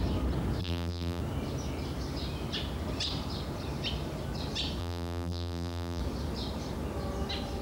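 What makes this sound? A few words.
opera singer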